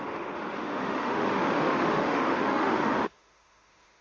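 A steady rushing noise that grows louder over about three seconds, then cuts off abruptly.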